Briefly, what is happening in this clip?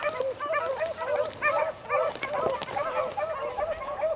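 A pack of beagles baying on a rabbit's track, several hounds' voices overlapping in quick, steady cries.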